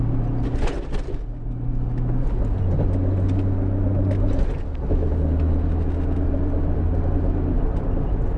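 Nissan Skyline GT-R (BCNR33)'s RB26 twin-turbo straight-six heard from inside the cabin, running quietly with an inner silencer fitted in the exhaust. The engine note drops in steps about one and a half, two and a half and four and a half seconds in, with a brief hiss about half a second in.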